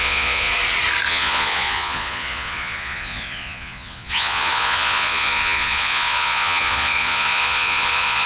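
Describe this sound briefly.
Corded electric drill running steadily, spinning a buffing brush over a waxed pine desktop to burnish the wax.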